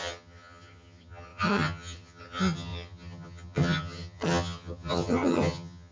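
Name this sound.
gasping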